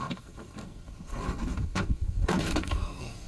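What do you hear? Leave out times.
Rear interior plastic trim panel being pulled away from the car body, with rustling handling and a few sharp snaps as its metal and plastic retaining clips pop out.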